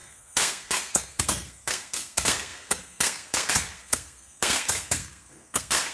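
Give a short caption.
Handheld roman-candle fireworks firing.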